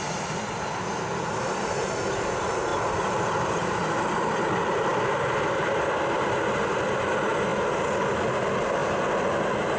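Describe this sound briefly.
Gulfstream G200 business jet's twin turbofans in reverse thrust on the landing rollout, a loud steady rush.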